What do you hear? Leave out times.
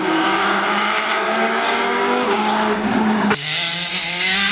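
Rally cars at full throttle on a tarmac stage, engines revving high with the pitch climbing through each gear, in several short passes that cut abruptly from one to the next.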